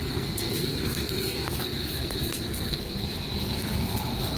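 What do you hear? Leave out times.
Night-time outdoor ambience: a steady high chirring insect chorus over a low rumble.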